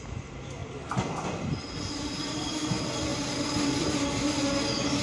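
An EMU800 electric multiple-unit train approaching along a station platform, getting steadily louder. A steady high whine builds from about two seconds in, over the rumble of wheels on rail.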